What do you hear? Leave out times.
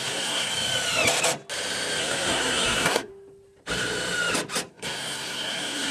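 Power drill driving screws into rammed-earth formwork.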